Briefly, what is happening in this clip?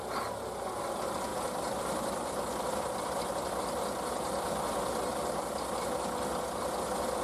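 Engine of a Solaris Urbino 15 III city bus running, heard from underneath the bus.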